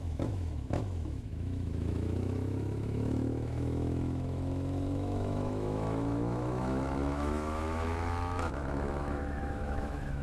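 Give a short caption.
BMW R1200GS boxer-twin engine under way, heard from the rider's seat.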